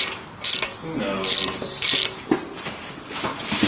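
Socket ratchet wrench being worked in short strokes on an engine's intake manifold bolt, its pawl clicking; four or five strokes about half a second apart, mostly in the first half.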